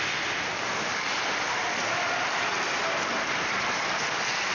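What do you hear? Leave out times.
Steady crowd noise from spectators in an ice hockey rink, a dense wash of voices and shouting over the play.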